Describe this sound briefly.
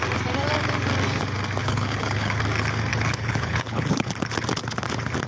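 Open vehicle on the move: a steady low engine hum under heavy wind rushing and buffeting on the phone's microphone. The hum drops out briefly a few times.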